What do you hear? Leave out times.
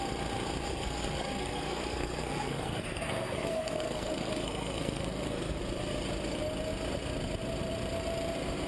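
Rental go-kart engine running hard under the driver.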